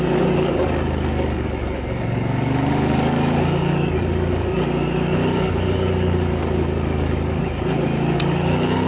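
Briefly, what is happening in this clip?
Honda Africa Twin CRF1000L's parallel-twin engine under way, its revs climbing and dropping back again and again as the rider works the throttle and gears.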